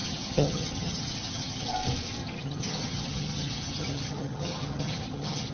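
Water from a faucet running steadily into a stainless steel sink, splashing on the metal basin as it is rinsed out by hand.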